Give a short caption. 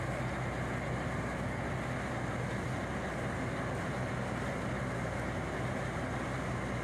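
Fortschritt E514 combine harvester working through winter barley: its diesel engine and threshing machinery running steadily under load.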